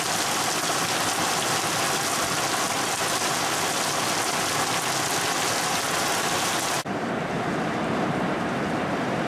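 Heavy wind-driven rain from a storm cell pouring down in a loud, steady hiss. About six and a half seconds in, the sound cuts suddenly to a duller rush of wind and rain with less hiss.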